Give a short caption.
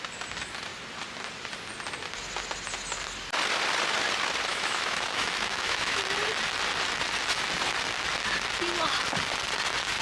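A summer rain shower beginning.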